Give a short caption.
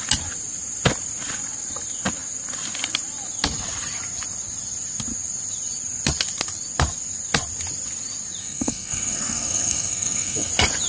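Machete chopping cassava roots off the stump: sharp, irregular chops, sometimes in quick pairs, over a steady high-pitched insect drone.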